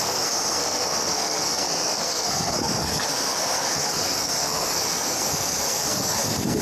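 Steady outdoor waterfront ambience: an even hiss of wind and water, with a constant high-pitched hiss above it.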